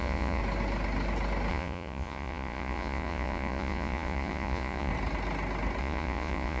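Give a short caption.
Diesel engine of a Scania P94 truck running to drive its Palfinger PK29002 loader crane while the boom is worked.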